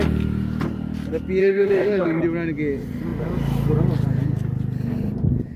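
Tractor diesel engine idling steadily, with a man talking over it briefly; the engine sound cuts off about five and a half seconds in.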